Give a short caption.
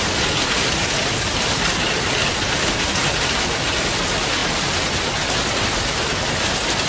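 Steady rain falling, a dense even hiss.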